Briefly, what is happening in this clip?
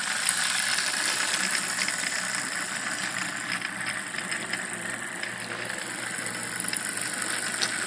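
HO-scale model diesel locomotive running on the layout track, its motor, gears and wheels making a steady rattling whir.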